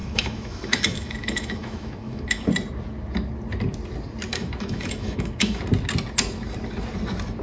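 Small irregular clicks and ticks of a steel bolt being unscrewed by hand and drawn out of a folding chair's plastic hook bracket, metal tapping on metal and plastic.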